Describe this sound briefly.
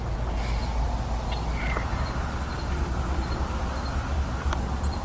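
Outdoor ambience: a steady low rumble with a few faint, short bird chirps and calls scattered through it.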